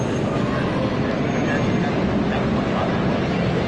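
Busy city street ambience: a steady rumble of traffic with indistinct chatter from passersby.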